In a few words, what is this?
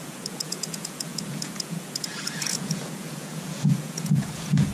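fishing reel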